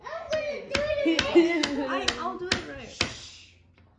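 Hands slapping together in a quick series, about seven sharp smacks roughly two a second, with a voice going on beneath them; the sound dies away near the end.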